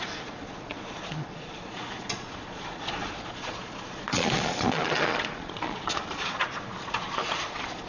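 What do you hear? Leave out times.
A printed booklet being handled and its pages turned on a bench: papery rustles and a few knocks.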